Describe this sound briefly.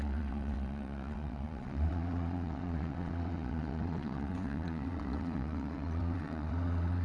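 Low, steady rumble of the vehicle carrying the camera as it moves slowly over a rough dirt street, with a few sharp clicks and rattles.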